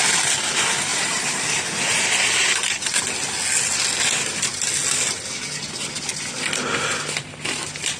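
Protective adhesive tape being peeled off a knife blade by hand: a rustling, crackling tear of the adhesive, with a few sharp clicks near the end.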